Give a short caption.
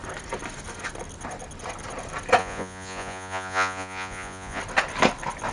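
Scattered rustles, crinkles and light taps of Funko Mystery Minis packaging being handled: small cardboard boxes and the foil blind bags inside them.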